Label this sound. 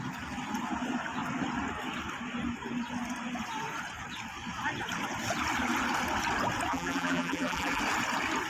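water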